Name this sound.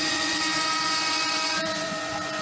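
CNC mill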